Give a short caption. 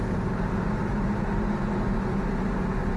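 Mercedes-Benz SLK 55 AMG's V8 engine and tyre noise heard from inside the cabin while cruising at steady speed: an even, low drone.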